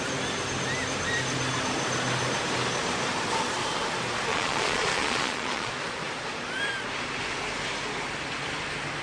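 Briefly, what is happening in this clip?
Steady outdoor background noise.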